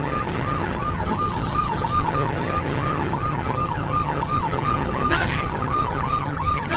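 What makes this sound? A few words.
siren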